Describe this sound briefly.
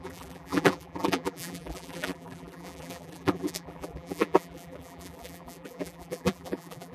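Irregular knocks, clatter and scraping of objects being handled and moved about.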